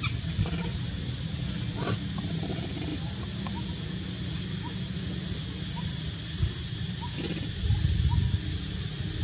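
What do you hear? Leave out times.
Steady, high-pitched drone of an insect chorus over a low rumble.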